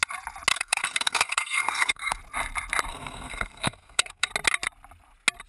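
Handling noise of an action camera being picked up and turned over: a string of irregular knocks and scraping rub against the microphone and housing.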